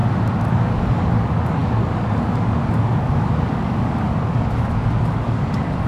Woodland Park, Seattle WA
Part one of soundwalk in Woodland Park for World Listening Day in Seattle Washington.
Seattle, WA, USA